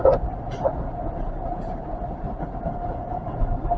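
Osaka Metro 400 series electric train running along the track, heard from the front cab: a steady low rumble with a steady humming tone over it, and a brief louder noise right at the start.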